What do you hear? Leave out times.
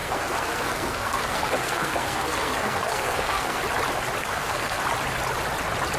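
A small stream flowing steadily, water trickling and splashing over rocks in an even, unbroken rush.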